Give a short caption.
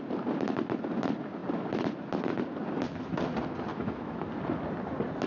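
Aerial fireworks launching and bursting.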